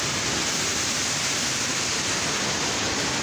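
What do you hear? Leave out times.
Sea surf breaking and washing over coastal rocks: a steady, loud rushing roar.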